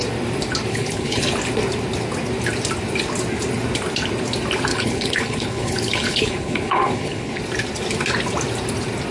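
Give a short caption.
Kitchen tap water running steadily into a sink, with scattered small clicks and taps of prawns and a knife being handled.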